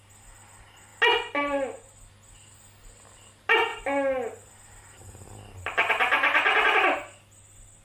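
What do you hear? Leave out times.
Tokay gecko calling "to-kek".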